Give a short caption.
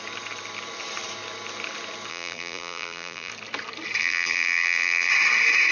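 Single-serve pod coffee maker brewing: coffee streams into a glass mug over a low pump hum.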